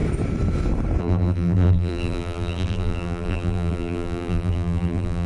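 Wind rumbling steadily on the microphone of a moving motorbike, with the bike's engine and road noise running underneath.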